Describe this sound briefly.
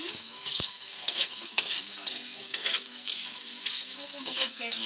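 Chopped onions and garlic sizzling in hot oil in a wok, with a spatula scraping and knocking against the pan again and again as they are stirred.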